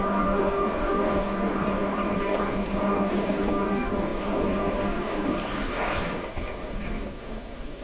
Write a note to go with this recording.
shotgun, the creaking is coming from the moving rotor, then the machine starts and stops